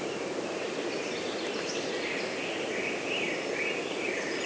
Nature Conservancy Oxbow Preserve near Swan Lake
Bigfork, Mt, USA, 25 June 2011, 10:39